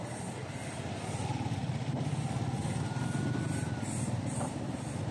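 Motorcycle engine running as the bike rides along a rough street, with a pulsing low rumble that grows louder around the middle and then eases off.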